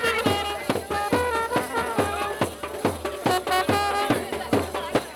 Shivala, Varanasi, Uttar Pradesh, Indien - wedding party
met a wedding procession while walking along the ghats at the ganges (recorded with early OKM binaural and a sony dat recorder)